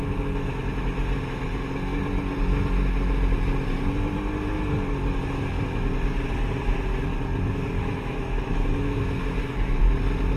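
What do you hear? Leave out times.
Jet ski engine running at a steady cruising speed, its drone drifting slightly up and down in pitch, with water rushing along the hull and wind on the microphone.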